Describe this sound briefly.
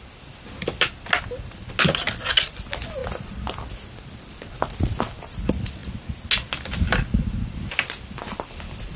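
Feathered cat teaser (wand toy) being jiggled and dragged about on the floor: irregular rattling clicks and rustles.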